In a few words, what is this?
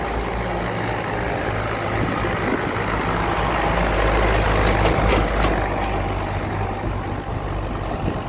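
tractor engine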